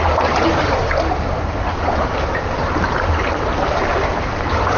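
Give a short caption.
Stream water rushing and splashing around a pair of electrofishing poles as they are swept through the shallows.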